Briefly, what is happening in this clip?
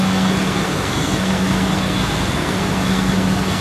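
Steady low drone of an idling diesel train, with a faint high whine above it.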